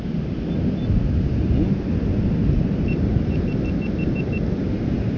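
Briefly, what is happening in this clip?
Steady low rush of surf and wind on a rocky sea shore.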